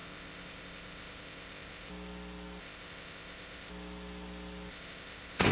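Steady electrical mains hum with a faint hiss underneath, a low buzzing tone with evenly spaced overtones that does not change. A sudden louder sound starts just at the very end.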